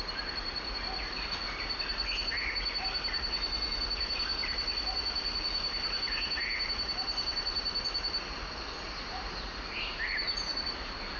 Soundscape of a remnant of rainforest east of the village of Abaca. The dummy head microphone facing south. Around 3 min in the recording a Giant Forest Honeyeater (Gymnomyza brunneirostris) can be heard calling. One of Fijis endemic birds. Recorded with a Sound Devices 702 field recorder and a modified Crown - SASS setup incorporating two Sennheiser mkh 20 microphones.